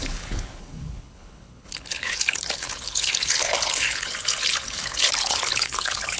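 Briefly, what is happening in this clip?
Peeled potato chunks knocking as they are handled and dropped into a pot, a run of separate knocks and rustles.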